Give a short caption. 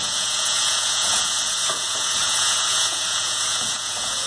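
Rice and chopped onion frying in oil in a kadai, a steady sizzle, as a wet spice paste is scraped in from a plastic bowl and stirred with a wooden spatula.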